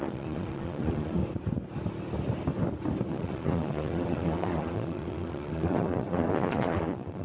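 Motorcycle engine running while riding, mixed with wind buffeting the microphone. A brief sharp sound comes near the end.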